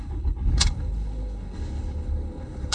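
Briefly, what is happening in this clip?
Button clicks.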